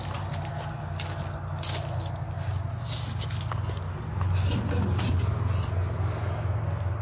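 Footsteps and scuffs crunching on railway ballast stones as someone crawls under a stopped freight car, with irregular clicks and scrapes over a steady low hum.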